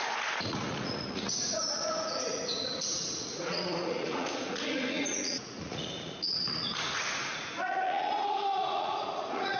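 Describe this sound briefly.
Basketball being dribbled and bounced on a gym floor during a game, with players calling out and shouting, all echoing in a large hall.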